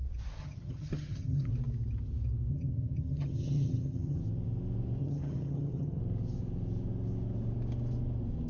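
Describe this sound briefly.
Pickup truck engine and road noise heard from inside the cab as the truck drives down the road.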